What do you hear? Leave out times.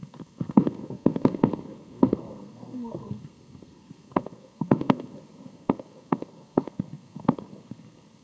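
Fireworks going off in an irregular series of sharp bangs, sometimes several in quick succession.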